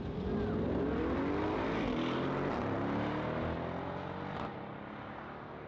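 Audi RS6 C7 Avant's twin-turbo V8 with an Akrapovic exhaust and a Mercedes E63 AMG launching together from a drag-race start at full throttle, their engine notes rising through the gears. Loud for about four and a half seconds, then the level drops suddenly.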